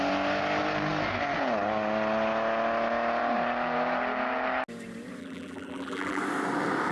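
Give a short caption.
BMW E36 323i's straight-six engine driven hard, its pitch climbing and dropping again and again as the throttle is worked while the car slides on dusty concrete, with tyre scrub underneath.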